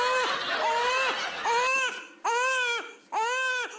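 Newborn baby crying: five short wails in a steady rhythm, about one every 0.8 seconds, each rising and then falling in pitch. This is the first cry just after birth.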